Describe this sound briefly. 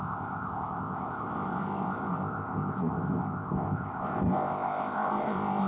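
Fire engine siren sounding on an emergency response, sweeping up and down rapidly in a fast yelp.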